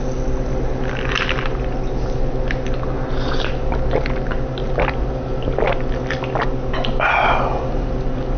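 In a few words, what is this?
drinking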